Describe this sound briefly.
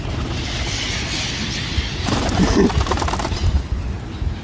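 Feral pigeons cooing.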